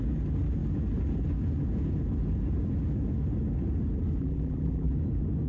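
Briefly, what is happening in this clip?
Airbus A320 jet engines at takeoff power, heard from inside the cabin as a loud, steady rumble during the takeoff roll.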